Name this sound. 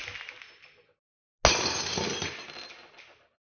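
breaking glass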